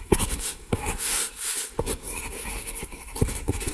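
A pen scratching across paper as a sketch is drawn, with several sharp taps of the pen tip.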